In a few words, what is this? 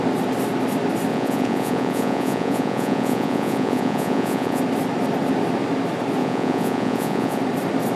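paintbrush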